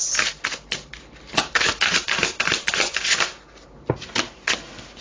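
A deck of reading cards being shuffled by hand: a quick run of card flicks and snaps, densest in the middle, then a few single snaps near the end.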